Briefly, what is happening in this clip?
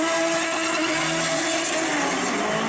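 Drift car engine held at high revs, its pitch repeatedly rising and falling, over a steady screech of tyres spinning and sliding through a smoky burnout.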